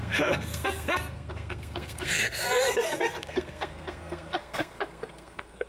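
A woman giggling and laughing in short breathy bursts, with a louder burst of laughter near the end.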